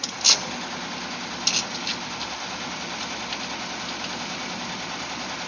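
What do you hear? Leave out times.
Commercial embroidery machine stitching at a steady rapid rhythm.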